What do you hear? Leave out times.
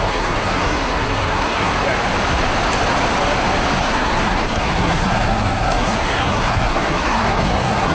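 Steady road traffic noise from passing vehicles, with faint indistinct voices underneath.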